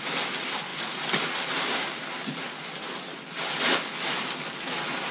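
Clear plastic packaging bag crinkling and crackling as it is pulled and torn open by hand, with the paper wrapping inside rustling. The crackles come irregularly, the loudest one nearly four seconds in.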